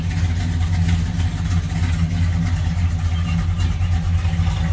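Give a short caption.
1967 Plymouth Belvedere GTX's 440 Super Commando big-block V8 idling steadily through its exhaust.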